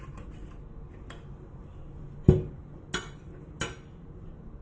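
A metal spoon clinking sharply twice against a porcelain plate while an onion, parsley and sumac salad is mixed, after a dull knock about halfway through and a few light clicks near the start.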